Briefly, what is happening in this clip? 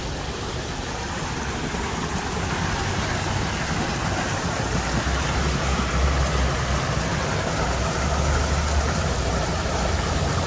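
Steady rush of running water in a garden pond's waterfall and stream, over a low city rumble.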